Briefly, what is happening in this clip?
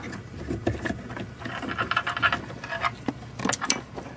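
Scattered small clicks, taps and light rattles of a Wurlitzer 200 electric piano's action as a hammer is worked back into its hammer butt.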